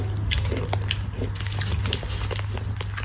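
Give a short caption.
A person chewing food close to the microphone, with many small crunching clicks.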